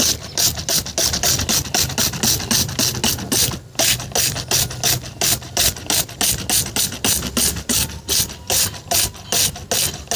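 Hand trigger spray bottle squirted rapidly, a short hiss of mist with each pull at about three to four squirts a second, with a brief pause about four seconds in.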